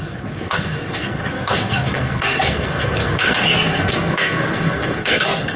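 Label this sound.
wok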